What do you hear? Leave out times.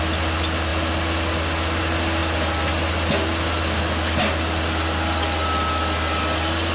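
Manitowoc 14000 crawler crane's diesel engine running steadily close by, with a constant low drone and a steady hum, broken by a few sharp knocks.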